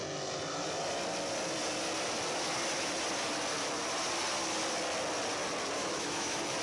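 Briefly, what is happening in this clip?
A pack of USAC Silver Crown open-wheel race cars running around the dirt oval, many engines at once with pitches rising and falling as drivers get on and off the throttle.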